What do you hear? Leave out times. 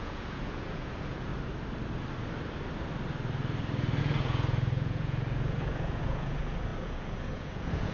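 A motor scooter comes up the road and passes close by.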